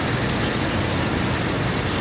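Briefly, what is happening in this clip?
Steady low engine rumble with a faint hiss over it, unchanging throughout.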